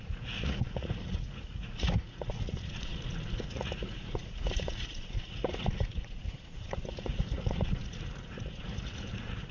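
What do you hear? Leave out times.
Mountain bike rolling fast down a dirt trail: steady tyre rumble on the ground with frequent, irregular sharp knocks and rattles as the bike hits bumps and roots.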